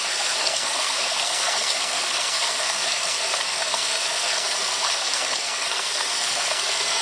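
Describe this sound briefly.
Small waterfall splashing steadily into a shallow pool: an even rush of falling water.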